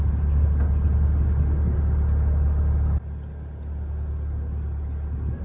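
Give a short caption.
Narrowboat diesel engine running steadily under way, a low even drone.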